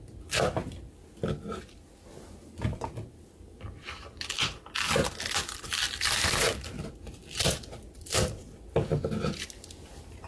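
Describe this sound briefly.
Kitchen knife slicing a Korean green onion (daepa) on the diagonal on a cutting board.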